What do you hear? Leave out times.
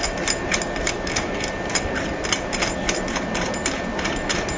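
Light metallic clicks and clinks as brass ball cock fill-valve parts are handled and fitted together.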